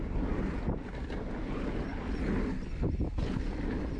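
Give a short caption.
Electric mountain bike riding down a dirt singletrack, heard from a chest-mounted camera: a steady rush of tyre noise and rattling over the bumps of the trail, with wind on the microphone.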